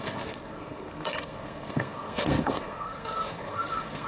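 Two knocks on a slatted wooden garden table, about a second and a quarter apart, the second louder and deeper, as the camcorder is handled and set down on it. From about three seconds in, a faint wavering tone comes and goes in the background.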